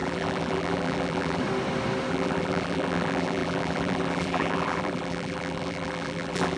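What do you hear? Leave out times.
LeBlond engine lathe running with its spindle turning: a steady mechanical hum with a constant whine.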